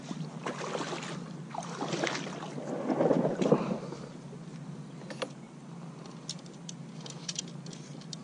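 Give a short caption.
Vibe Cubera 120 kayak hull scraping and sliding over the muddy, gravelly shore in three long pushes as it is launched.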